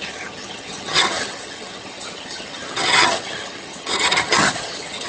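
A sharp hand carving gouge being pushed through wood, paring off thin curled shavings. It makes several short scraping cuts spaced a second or two apart.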